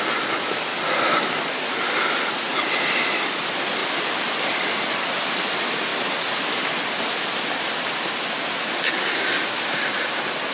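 Steady rush of running water at a spring-fed stone fountain, heard up close.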